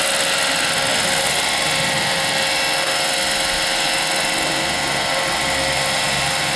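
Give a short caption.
Large-scale radio-controlled SA 319B Alouette III model helicopter in low flight: a steady, high whine from its drive over the swish of the rotor.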